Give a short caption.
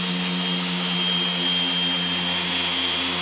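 Griot's Garage 6-inch dual-action orbital polisher running at a high speed setting (about 5 to 6), its foam pad buffing compound into the painted bumper of a Nissan 370Z. It makes a steady motor hum with a thin high whine, and the pitch wavers slightly now and then.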